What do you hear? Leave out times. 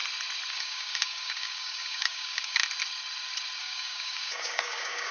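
Hands kneading raw minced meat in a stainless steel bowl: scattered soft, sticky clicks at an uneven pace over a faint hiss.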